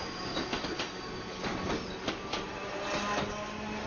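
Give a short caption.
Enoshima Electric Railway (Enoden) electric train passing close by, its wheels clicking over the rail joints, with a squealing whine from the wheels and motors.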